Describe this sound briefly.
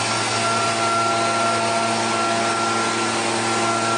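Oleo-Mac MB90 backpack power mist blower, its small two-stroke engine running at a lower speed.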